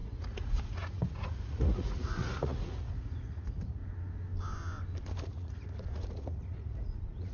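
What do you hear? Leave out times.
Crows cawing now and then over a steady low hum.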